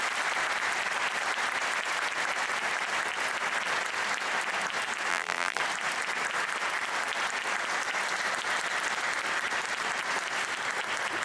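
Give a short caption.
Audience applauding in a concert hall as a piece ends.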